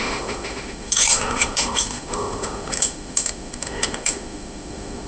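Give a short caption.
Parts of a Rike Cybertrix folding knife clicking and tapping together as the metal handle frame and liners are handled and fitted around the blade.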